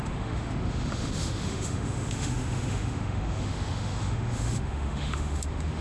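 Steady low rumble of wind buffeting the microphone, with a few faint clicks of handling.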